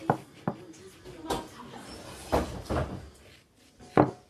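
Knife slicing a lemon on a ceramic plate, the blade knocking against the plate in a few irregular sharp clicks, the loudest near the end.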